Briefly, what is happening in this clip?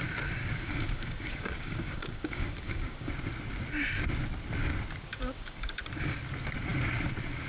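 Wind and lapping water on a plastic kayak, with a few sharp knocks and rustles as a fish and a fishing rod are handled on board.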